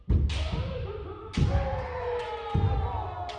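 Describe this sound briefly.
Kendo practitioners' kiai, long drawn-out yells, come in several bursts, echoing in a large wooden hall.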